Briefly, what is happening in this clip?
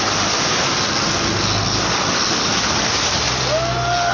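Steady wind and sea noise aboard a boat with a low engine hum.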